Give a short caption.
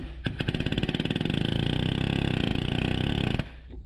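Pneumatic palm nailer hammering rapidly against a rust-seized tractor PTO shaft.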